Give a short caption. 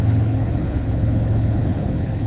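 Canadian Pacific diesel freight locomotives passing close by, their engines running with a steady deep drone.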